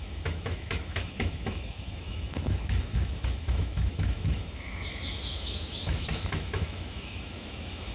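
Outdoor ambience: irregular light clicks and taps over a low rumble, with a brief high chirping sound about four and a half seconds in.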